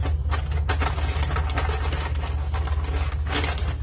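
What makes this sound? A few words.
plastic bag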